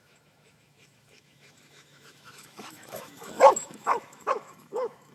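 Dog barking, a run of sharp barks about two a second starting around two and a half seconds in, the first of the loud ones the strongest.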